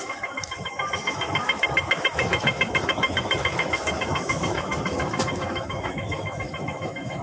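Train rumble in a metro station, steady, with a fast, evenly pulsing rattle for a couple of seconds starting about half a second in.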